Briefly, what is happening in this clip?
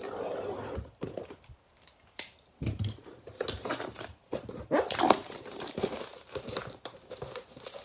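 Plastic shrink-wrap being torn off a cardboard trading-card box and crinkled.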